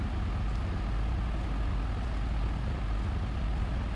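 Steady low rumbling background noise, even in level throughout, with no distinct events.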